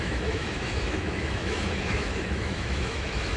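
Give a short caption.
Freight train of tank cars rolling past close by: a steady loud rush of wheels on rail with repeated clicks.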